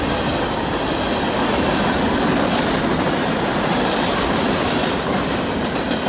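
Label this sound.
freight train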